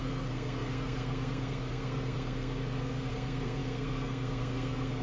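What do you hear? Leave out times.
Tractor engine running steadily under load, heard from inside the cab.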